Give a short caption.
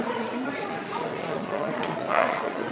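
A dog barking several times, with people talking in the background.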